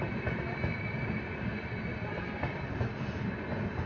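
Double-decker passenger coaches of an arriving express rolling past: a steady rumble of steel wheels on rail, with a thin, high, steady squeal of the wheels and scattered clacks over the rail joints.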